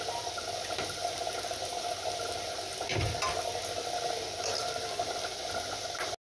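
Boiled potatoes frying in oil in a nonstick pan, a steady low sizzle. About two and a half seconds in come a few light clicks and a knock as a metal box grater is put down on a steel plate. The sound cuts out for about half a second near the end.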